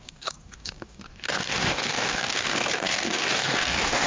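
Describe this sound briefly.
A plastic cereal packet being crinkled and handled right at the microphone.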